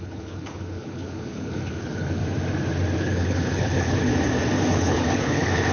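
Diesel locomotive and its train running past close by: a steady low engine rumble that grows louder from about two seconds in, with a faint high whine joining it.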